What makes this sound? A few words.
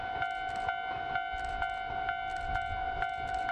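crossing bell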